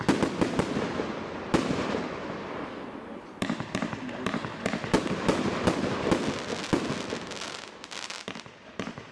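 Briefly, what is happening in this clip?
Multi-shot cake fireworks firing continuously: shells launching and bursting, and dense crackling from brocade-crown and crackling-star effects. Many sharp pops, with a few brief lulls between volleys.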